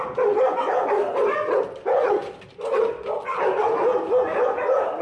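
Several dogs barking and yelping at once in a hard-walled shelter kennel room, the calls overlapping almost without pause, with a brief lull about halfway through.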